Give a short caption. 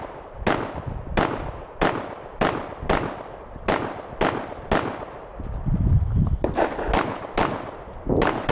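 Rifle fired in quick single shots.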